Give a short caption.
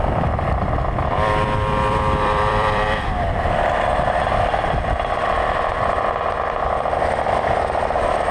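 Small two-stroke engines of gas stand-up scooters running under way, one with a push-ported cylinder. The engine note holds steady for stretches and glides up and down in places as the throttle changes, over steady rushing noise.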